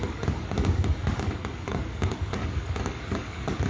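Fireworks display: a dense, irregular crackle of many small sharp pops over a low rumble of shell bursts.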